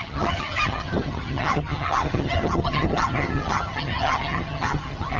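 Dogs barking repeatedly in short calls, several overlapping, with people talking in the background.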